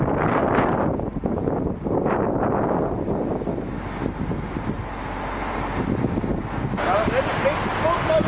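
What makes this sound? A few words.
chainsaw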